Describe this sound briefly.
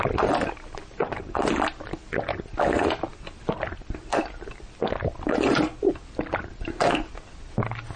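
Close-miked eating of hot and sour noodles in broth: many short wet slurps and chewing sounds in quick, irregular succession.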